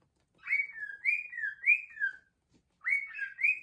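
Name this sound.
cockatiel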